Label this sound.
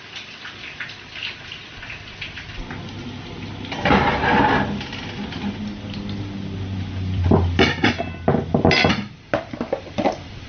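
water tap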